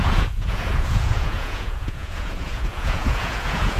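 Rushing, gusty noise of sliding fast down a steep snowfield: snow hissing under the slider, with wind buffeting the microphone as a low rumble.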